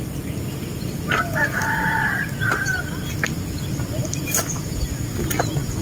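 A rooster crowing once, faint, about a second in, a single call lasting about a second and a half. There are a few faint clicks, and the sound drops out to silence just before the end.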